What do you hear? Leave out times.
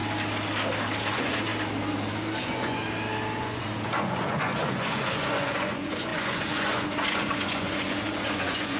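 Liebherr R944 hydraulic excavator's diesel engine running steadily under load, with gravel crunching as the bucket digs into the pile.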